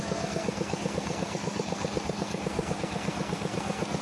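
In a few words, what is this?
water pump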